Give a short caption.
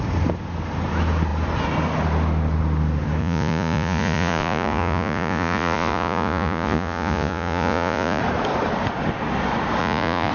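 Cars driving past on a city road: a steady mix of engine and tyre noise.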